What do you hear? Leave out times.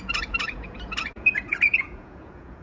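Male white-eared bulbul singing in bursts: short chirps and quick warbled phrases in several separate groups with pauses between them.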